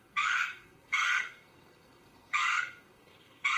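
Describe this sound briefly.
Recorded red-bellied woodpecker calls.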